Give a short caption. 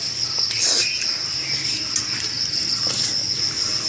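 Insects trilling steadily on one high pitch.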